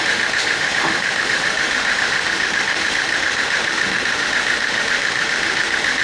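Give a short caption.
Band sawmill running steadily with no cut under way: a constant mechanical drone with a high, even whirr from the running saw.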